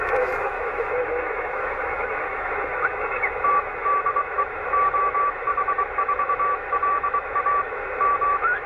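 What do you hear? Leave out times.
VHF 2 m amateur transceiver in USB mode being tuned down the band: receiver hiss.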